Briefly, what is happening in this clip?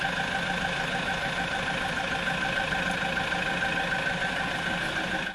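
Steady drone of an engine running at an even idle.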